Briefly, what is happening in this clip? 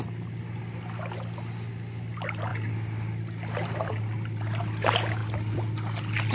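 A steady low hum, like a distant motor, runs throughout, with scattered sharp taps and clicks.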